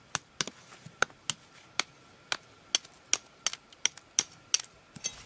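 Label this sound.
knife chopping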